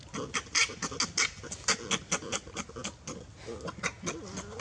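Baby long-tailed macaque squealing in rapid, short, shrill cries, about four or five a second, the distress cries of a baby being grabbed and handled roughly by adult monkeys. The cries are loudest in the first two seconds, with lower wavering calls mixed in near the end.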